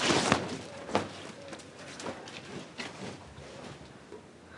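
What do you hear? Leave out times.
Cloth rustling and laundry being handled.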